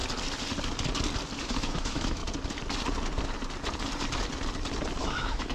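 Mountain bike riding down a rocky, wet track: a steady rumble of tyres on stone with constant fine rattling and clattering from the bike, under a rush of wind noise.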